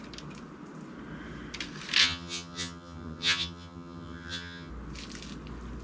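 Metal cookie scoop scraping and clicking in a glass bowl of stiff oat and peanut-butter mixture, and its release lever clicking as a mound is dropped. There are a few short, faint scrapes, the loudest about two seconds in and again about three and a half seconds in, over a low steady hum.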